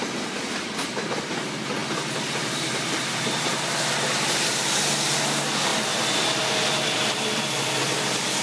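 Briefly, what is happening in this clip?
Freight train with diesel locomotives rolling past: wheel and rail noise under the steady drone of a locomotive engine. The whole sound slowly fades and loses its hiss as the train draws away.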